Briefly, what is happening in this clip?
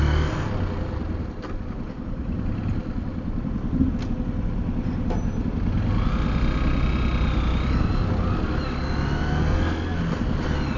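Motorcycle engine running under way, heard from a helmet-mounted microphone over road and wind noise.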